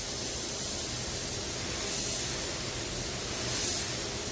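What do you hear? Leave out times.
Compressed-air paint spray gun hissing as it sprays paint onto a car's side panels.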